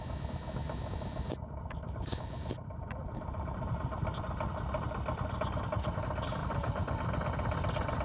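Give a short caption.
Engines of several motorcycle-based three-wheel mini tractors (sanedo) running steadily as they drive together across a tilled field.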